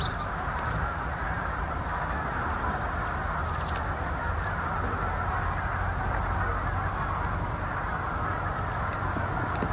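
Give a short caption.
A steady wash of distant birds calling, like a far-off flock of geese, with a few short high chirps scattered through.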